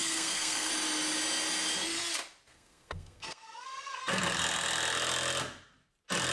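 Power drill with a countersink bit boring into the wooden door jamb. It runs steadily for about two and a half seconds, then spins up briefly, then makes a second run of about a second and a half. A few sharp knocks follow near the end.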